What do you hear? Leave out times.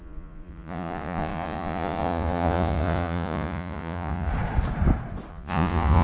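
Subaru Outback driving on loose dirt, its engine and tyres crunching as it passes and pulls away. Under it is low wind rumble on the microphone.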